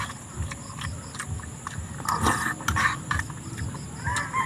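Metal spoons clinking and scraping in a metal pan of rice, with chewing, over a steady high insect drone. A chicken calls near the end.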